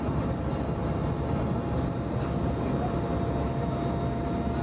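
Helicopter cabin noise in flight: a steady, loud drone of the engines and rotor with a faint steady whine.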